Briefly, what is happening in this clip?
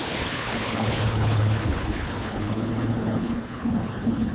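Force by Mercury 90 hp two-stroke outboard running at speed on a moving bass boat.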